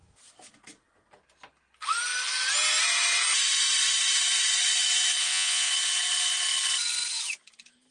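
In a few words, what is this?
drill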